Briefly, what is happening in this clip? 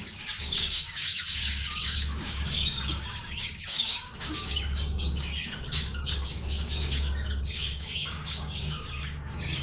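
Albino budgerigar chattering: a fast, continuous stream of scratchy chirps and squawks.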